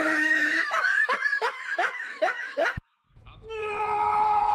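A person laughing in quick falling bursts, about three a second, that cut off suddenly; after a short silence a steady held tone begins.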